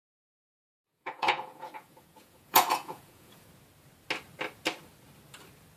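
Sharp plastic clicks and knocks of a screwdriver and hands working at the hinge of a laptop's plastic case, starting about half a second in, the loudest knock near two and a half seconds in and several more after it.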